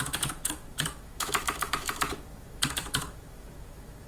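Typing on a computer keyboard: several short bursts of keystrokes with brief pauses between them, thinning out in the last second.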